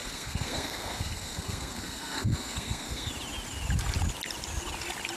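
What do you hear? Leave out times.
Hands squelching and sloshing in shallow mud and water while groping for fish.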